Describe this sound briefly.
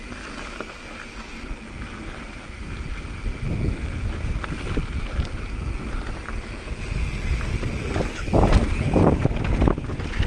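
Wind buffeting the helmet-mounted microphone over the rolling and rattling of a full-suspension mountain bike riding over dirt and bare granite rock.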